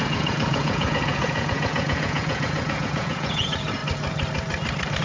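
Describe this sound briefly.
Single-cylinder diesel engine of a two-wheel walking tractor, running steadily as it pulls its trailer through the rice stubble.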